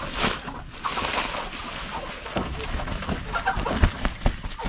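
Domestic chickens clucking, with scattered soft knocks and rustles.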